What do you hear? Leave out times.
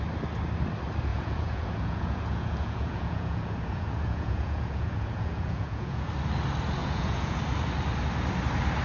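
Road traffic with cars passing by.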